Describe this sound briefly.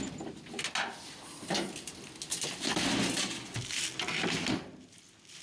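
Metal clothes dryer being lifted onto a pickup truck's tailgate and slid into the bed: a string of separate knocks, bangs and scrapes of sheet metal.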